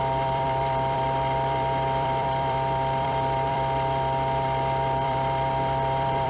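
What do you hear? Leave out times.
A steady electrical hum: a low drone with several higher constant tones above it, unchanging, over a faint hiss.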